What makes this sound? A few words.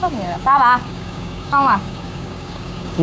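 voice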